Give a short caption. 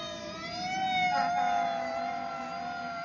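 Fire engine siren wailing.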